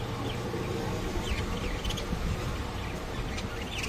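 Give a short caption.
Lovebirds chirping: a run of short, sharp chirps.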